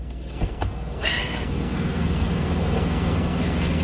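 Diesel semi-truck engine idling with a steady low hum. A few sharp clicks come in the first second and a brief rustle about one and a half seconds in, after which the hum is a little louder.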